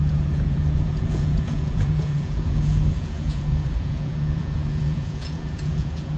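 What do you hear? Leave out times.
Ship's machinery running with a steady low hum.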